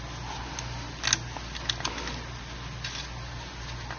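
Scattered small metal clicks of a little Allen wrench working the screws of the scope rings as they are snugged down, the loudest about a second in, over a faint steady hum.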